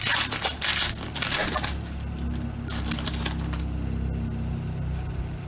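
Foil trading-card packs being torn open and crinkled by hand, with several sharp crackling bursts in the first two seconds. A low steady hum follows to the end.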